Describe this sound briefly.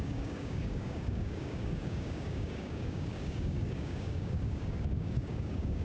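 Wind buffeting the microphone over the steady wash of surf on the shore.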